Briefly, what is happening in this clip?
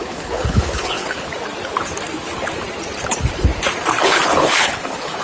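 Stream water running steadily.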